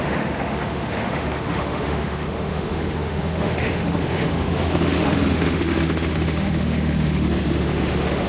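A pack of small winged 500-class dirt-track race cars running around the oval, their engines loudest about five and a half seconds in as one car passes close by.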